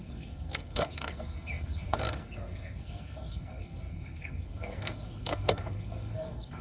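A socket wrench working the bolts of a Cessna 208B Grand Caravan wheel brake assembly: about eight separate sharp metal clicks and clinks, over a low steady hum.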